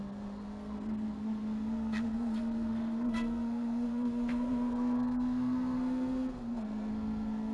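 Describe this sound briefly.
Peugeot 205 GTi race car's four-cylinder engine under hard acceleration, heard from inside the stripped cabin. Its note climbs steadily.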